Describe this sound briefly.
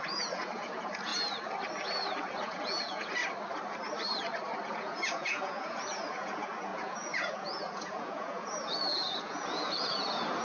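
Young black-necked grebes giving high, thin begging peeps.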